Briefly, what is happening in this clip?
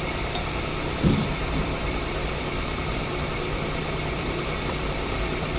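Drilling machine spinning up and running steadily, with a left-hand drill bit cutting into a stubborn broken bolt.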